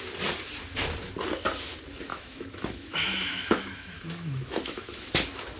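Irregular clicks and knocks from hands and tools working on a fat-tyred bicycle wheel, handling the tyre and rim.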